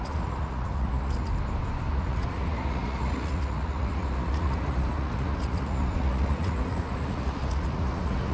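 Footsteps on a leafy dirt woodland path, a scatter of short crunches and clicks, over a steady low rumble. Faint high bird calls come and go.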